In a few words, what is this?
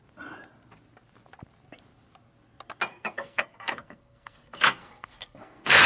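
impact wrench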